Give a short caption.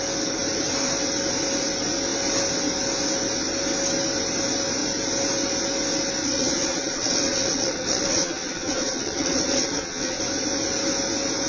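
Centrifugal blower motor spinning up.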